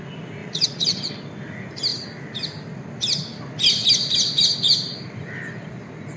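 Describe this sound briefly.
Several birds chirping and calling on and off over a steady low background rumble.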